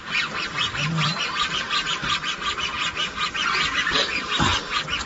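Fishing reel drag clicking rapidly and steadily, fairly faint, as a hooked fish pulls line off the reel.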